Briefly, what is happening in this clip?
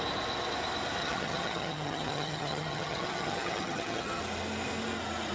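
Heavy diesel engine of a CAT wheel loader running under load as it lifts and tips a large stone block, its pitch rising and falling with the throttle. A steady high-pitched whine sits over the engine.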